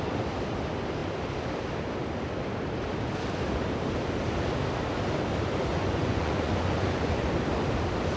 This is a recording of the beach near to Lancoyén. I used Sennheiser MS microphones (MKH8050 MKH30) and a Sound Devices 633.